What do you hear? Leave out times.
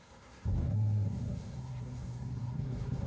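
Dodge Charger R/T's 5.7L Hemi V8 heard at the tailpipes through a dual exhaust with Flowmaster FlowFX mufflers and the rear resonators deleted.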